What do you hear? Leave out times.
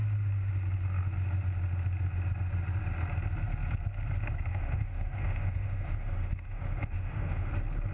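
Rotax 503 two-stroke twin of a Hy-Tek Hurricane 103 ultralight with its three-blade Warp Drive propeller, running steadily at power as the aircraft rolls along the ground.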